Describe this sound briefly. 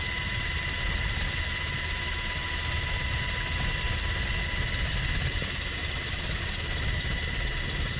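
U.S. Coast Guard MH-60 Jayhawk helicopter's twin turboshaft engines and rotor in steady cruising flight, heard from inside the cabin with the side door open: a loud, even low rumble with a steady high whine over it.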